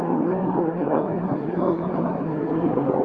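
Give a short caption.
Jet engine noise from Blue Angels F/A-18 Super Hornets flying a formation display.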